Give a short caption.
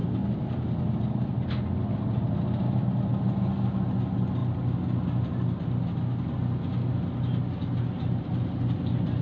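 Boat engine running steadily with a low drone.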